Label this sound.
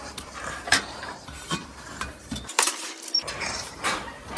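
ladder footsteps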